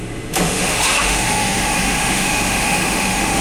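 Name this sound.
ice cream machine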